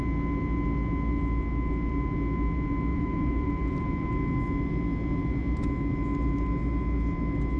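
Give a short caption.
Airbus A321neo jet engines and airflow heard inside the passenger cabin: a loud, steady drone with a constant whine, holding even throughout.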